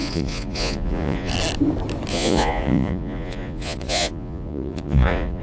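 Fishing reel being cranked against a heavy fish, its gears and ratchet clicking in irregular bursts, with one sharp knock a little after four and a half seconds in.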